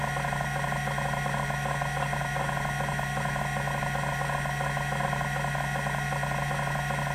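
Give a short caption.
TEAC SD-510 10 MB MFM hard drive seeking continuously during a random access test: a fast, irregular chatter from its band stepper actuator stepping the heads, over the drive's steady hum and whine.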